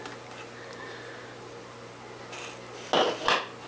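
Two sharp metallic clinks about half a second apart, a little past three seconds in, as the soldering iron and small screwdriver are set down.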